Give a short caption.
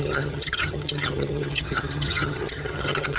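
Thick, feathery freezer frost being crunched and scraped.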